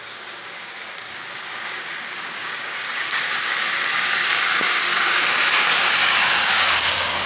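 Rustling and scraping of cables being fed along under a car's carpet and plastic trim, with the phone brushing close against the surfaces; it grows louder from about one and a half seconds in, with a few light clicks.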